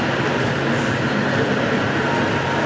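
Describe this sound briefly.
Steady, echoing din of an indoor swimming pool hall during a freestyle race: swimmers' splashing mixed with the hall's general background noise.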